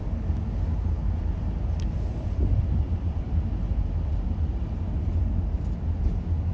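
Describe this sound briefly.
Steady low road and engine rumble heard inside a car's cabin as it drives on a freeway, with a few faint clicks.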